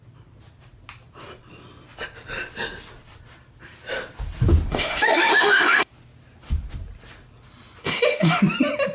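A woman staging a faint: a few faint breaths and small sounds, then about four and a half seconds in a low thud and a loud noisy burst lasting over a second, a smaller thump shortly after, and her laughing near the end.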